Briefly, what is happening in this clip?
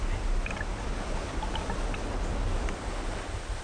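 Sea water washing and lapping around a camera held at the water surface: a steady rush of surf with wind rumbling on the microphone and a few small splashes.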